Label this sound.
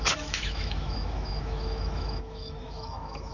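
air rifle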